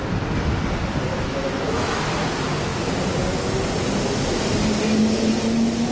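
JR 211 series electric multiple unit pulling away from the station, with a steady rumble of wheels on rail. From about four seconds in, a low electric motor whine rises slowly in pitch as the train gathers speed.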